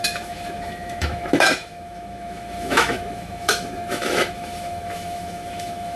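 About half a dozen sharp clinks and knocks of kitchen utensils and dishes, the loudest just before one and a half seconds in, over a steady high-pitched hum.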